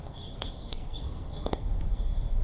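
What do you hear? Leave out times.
Small birds chirping around a campfire, with a few sharp knocks as split wood pieces are laid on the fire, over a low rumble.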